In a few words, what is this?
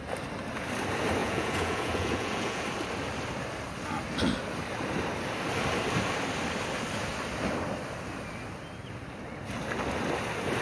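ocean waves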